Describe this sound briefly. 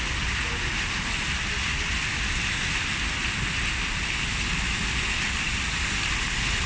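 Cars and a delivery truck drive through a deeply flooded street, their tyres ploughing and spraying water, over steady rain falling on the standing water.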